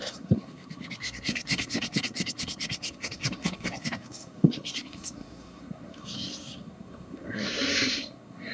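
Felt-tip markers scratching on paper in quick back-and-forth colouring strokes, about eight a second, then a few slower, longer strokes in the second half. Faint, with two light taps.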